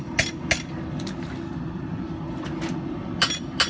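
Hand hammer striking the steel drift set in the eye of a hot tomahawk head clamped in a vise, metal on metal with a ringing note. Three quick blows at the start, a couple of light taps, then two more hard blows near the end. The head is being tapped over slightly to line the eye up with the handle's axis.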